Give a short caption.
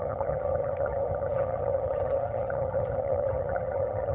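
Stream water heard through an underwater camera: a steady rush with a fine crackle of bubbles over a low rumble.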